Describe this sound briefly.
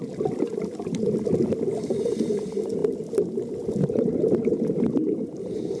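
Underwater audio of scuba diving.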